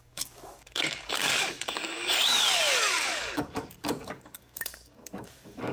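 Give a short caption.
Cordless impact wrench run in short bursts to take off the forklift wheel's lug nut, the last run ending in a falling whine as the motor winds down. Clanks and knocks from handling the wheel and tools come before and after.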